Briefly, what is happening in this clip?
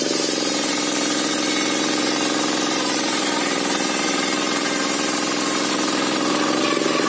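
Circular sawmill (serkel) ripping a waru log.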